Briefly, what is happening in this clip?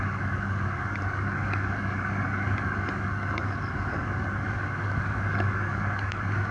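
Small splashes and knocks as a fisherman handles a gill net and weeds in the water at the side of a wooden boat.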